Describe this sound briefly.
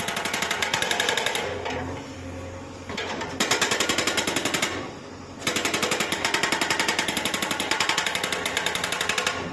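Hydraulic rock breaker on a JCB 3DX backhoe loader hammering into a concrete surface with rapid, evenly spaced blows.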